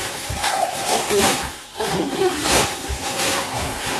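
Fabric carry bag rustling and scraping in a series of short bursts as it is pulled and adjusted over a folded camping chair.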